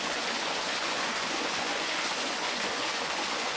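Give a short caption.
Spring water running and splashing steadily.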